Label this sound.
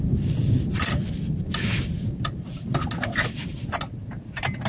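wood stove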